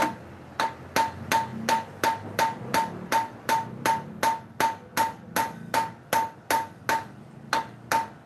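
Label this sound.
hammer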